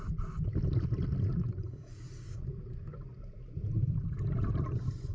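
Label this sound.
underwater water noise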